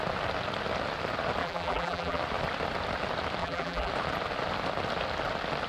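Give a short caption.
Steady rain falling, an even, unbroken hiss of drops that neither builds nor eases.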